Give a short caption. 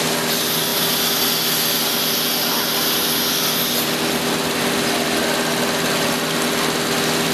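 CNC router spindle cutting into a wooden panel: steady loud machining noise with a held whine.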